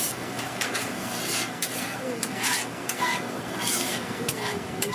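Hotteok sizzling as they shallow-fry in oil on a flat griddle, with irregular clinks and scrapes of metal utensils.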